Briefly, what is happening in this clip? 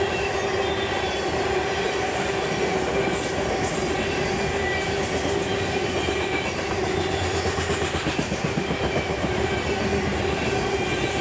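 BNSF grain train of covered hopper cars rolling past: a continuous rumble and rattle of steel wheels on rail with clicking wheels, over a steady hum.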